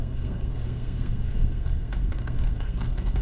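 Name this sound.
laptop keyboard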